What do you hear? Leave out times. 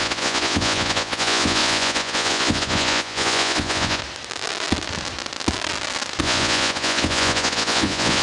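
A 25-shot, 30 mm firework cake (Evolution Fireworks Sunbeam 3) firing its shots one after another: a steady run of sharp launch thumps over a continuous hiss of the burning effects.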